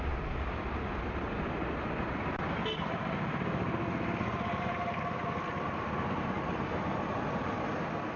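City road traffic: a steady rush of passing vehicles, with a vehicle horn held for a second or two about halfway through. The sound fades out near the end.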